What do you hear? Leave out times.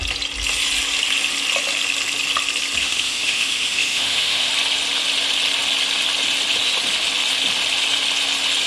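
Raw chicken pieces going into hot sunflower oil in a pan and frying.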